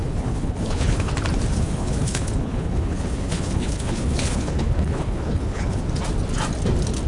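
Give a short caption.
Two pit bulls playing rough.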